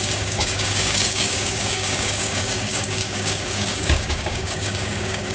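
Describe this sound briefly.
An egg frying in oil in a 5-ply stainless steel wok, sizzling steadily, with a metal wok spatula scraping and tapping against the pan. A steady low hum runs underneath.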